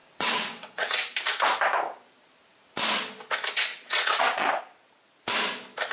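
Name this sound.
air rifle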